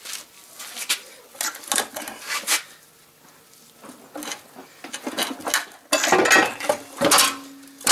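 Metal parts clinking, knocking and scraping as a transmission is worked loose and pulled off a stripped 4.6 V8 engine block. Scattered small knocks come first, then louder scraping and clanking about five and a half seconds in.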